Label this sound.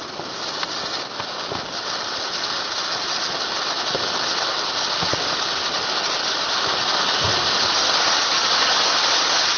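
firework fountain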